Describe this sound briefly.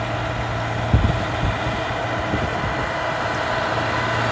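New Holland 7840 tractor's engine running steadily under load as it pulls a power harrow and combi seed drill.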